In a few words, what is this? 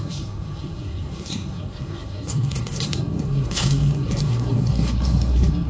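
grater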